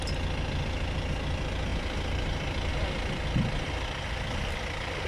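A vehicle's engine idling, a steady low rumble, with one short low sound about three and a half seconds in.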